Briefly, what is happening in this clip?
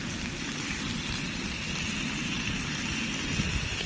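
Meat sizzling in a pot on a portable gas camping stove.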